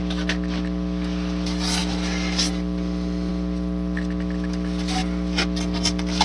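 Steady electrical mains hum, with a few faint scrapes and rubs as a cut piece of homasote board is handled and laid down onto the glued layout base.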